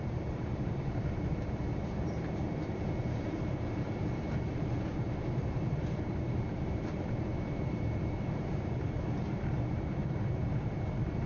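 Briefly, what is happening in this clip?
Steady running noise inside a moving bus: engine and tyre rumble, with a faint steady high whine running through it.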